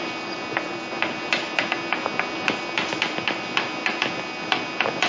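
Chalk on a blackboard while words are written: a quick, irregular run of faint clicks and taps, about three or four a second.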